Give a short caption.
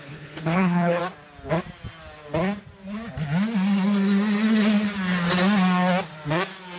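A Husqvarna TC 125 two-stroke motocross bike revving hard, its engine note climbing again and again as it pulls through the gears. The throttle is snapped shut and reopened several times as the bike takes the jumps.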